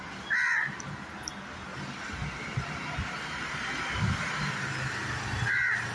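Crow cawing twice: two short calls about five seconds apart.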